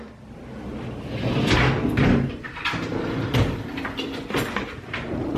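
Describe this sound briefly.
Dishes, a stainless steel bowl and cutlery clinking and clattering as a dishwasher is unloaded.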